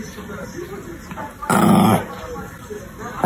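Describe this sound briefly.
Pomeranian growling in three bouts.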